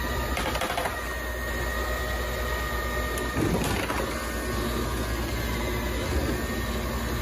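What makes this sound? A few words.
scrubber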